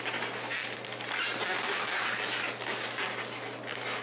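Latex twisting balloons being handled and twisted, the rubber rubbing in an irregular scratchy rustle that is loudest about a second and a half to two seconds in.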